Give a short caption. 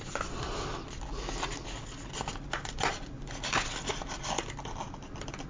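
Hands folding and flexing a black cardboard sleeve that holds a user guide: light rubbing and scraping of card, with a handful of sharp papery clicks and snaps scattered through.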